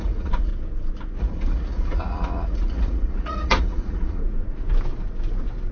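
Inside a camper van's cab driving slowly over a bumpy, potholed track: low road rumble with the body and fittings knocking and rattling. Short squeaky creaks come about two and three and a half seconds in.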